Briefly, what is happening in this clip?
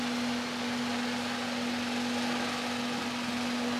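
Steady mechanical hum with one constant low tone and an even hiss over it, from a running motor.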